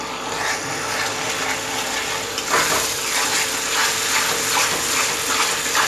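Tomato puree frying and sizzling with masala in a metal kadhai while a metal spatula stirs and scrapes through it. From about two and a half seconds in, the scraping strokes come quickly, a few a second.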